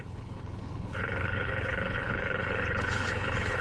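Steady hiss from the speaker of a diver-to-surface communications box with its channel open, starting about half a second in over a steady low hum, just after the end of a voice.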